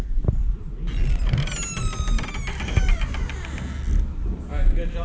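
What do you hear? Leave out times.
Footsteps, knocks and clothing rub picked up by a body-worn camera moving through rooms, over a steady low rumble.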